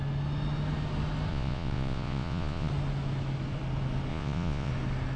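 Kawasaki Ninja 1000SX's inline-four engine running at a steady engine speed while riding, its drone unchanging, under a constant rush of wind and road noise.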